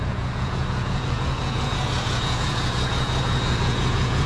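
Rollback tow truck's engine idling steadily, with a faint high whine over it from about two seconds in.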